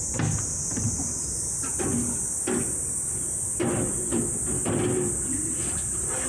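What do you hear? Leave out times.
Steady high-pitched insect chorus, with scattered knocks and clicks from plant pots being handled on a wooden deck.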